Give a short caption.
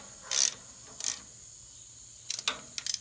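Socket ratchet wrench clicking in short strokes as it tightens the ignition coil's bracket bolts.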